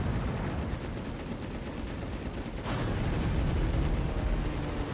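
Dense, rapid anti-aircraft gunfire from a warship, with flak shells bursting over a deep rumble. One sharper crack comes about three seconds in.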